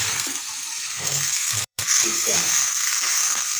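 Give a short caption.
Chow mein noodles sizzling as they are stir-fried in a two-handled wok, with the scrape and stir of wooden sticks.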